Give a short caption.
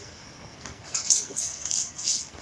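Hands handling small packaging.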